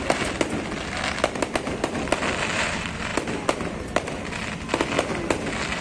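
Aerial fireworks bursting overhead: an irregular run of sharp bangs over a continuous crackle, the crackle densest about halfway through.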